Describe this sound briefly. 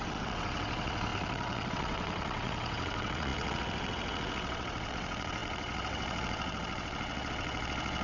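John Deere 950 tractor's three-cylinder diesel engine running steadily while its sickle bar mower is lowered and raised.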